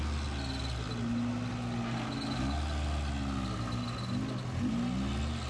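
Engine of a small off-road car running at low revs as it creeps onto a log obstacle, its low note swelling and easing every second or two as the throttle is worked.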